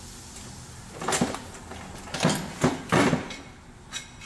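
Four sharp metallic knocks and clanks, the last three in quick succession, as the removed rear brake rotor and a hand tool are handled.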